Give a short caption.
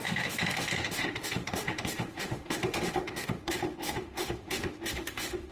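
A hand tool turning screws on a metal bracket under a car's dashboard, heard as fast, dense mechanical clicking.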